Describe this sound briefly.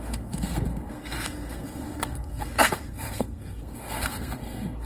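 A cat rolling and pawing about in shallow cardboard boxes of toys.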